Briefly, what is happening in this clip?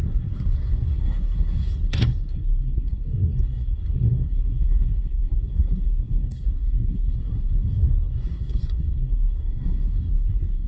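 Passenger train carriage running along the line, heard from inside the compartment: a steady low rumble of wheels on rails.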